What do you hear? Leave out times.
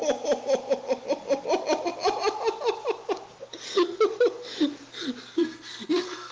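A person laughing hard and without a break, a fast run of 'ha-ha' pulses.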